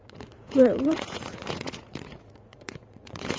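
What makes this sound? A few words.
plastic packaging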